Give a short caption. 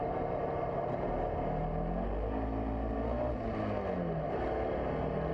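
Race car engine heard from inside the cockpit under hard driving on track.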